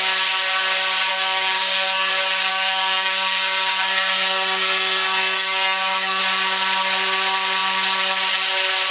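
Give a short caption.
T-Motor U13 (100kV) brushless motor driving a 29-inch carbon-fibre three-blade propeller at full throttle: a loud, steady drone with a strong low hum and many overtones, over a constant rush of air from the propeller.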